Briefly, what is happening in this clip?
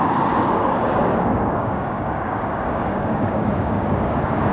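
Dual-carriageway traffic passing: lorries, vans and cars go by one after another, their tyre and engine noise swelling and fading in waves.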